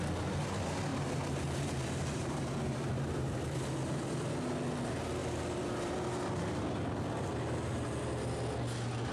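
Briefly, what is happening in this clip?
Dirt-track modified race cars' V8 engines running together as a pack circles the track under a yellow caution flag, a steady loud drone with engine pitches shifting slightly as cars pass.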